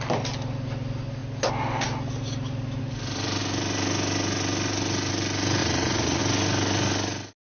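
A few clicks and knocks from bar clamps being handled, then a drum sander comes in about three seconds in, sanding thin burl veneer on a carrier board: a steady loud hiss over a low hum that cuts off suddenly.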